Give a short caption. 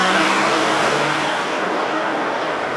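Twin-engine jet airliner on landing approach.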